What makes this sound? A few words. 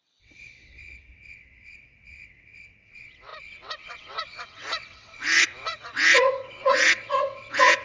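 honking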